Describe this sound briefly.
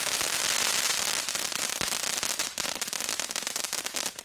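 Several category 1 crackling cones (knetterkegels) going off together.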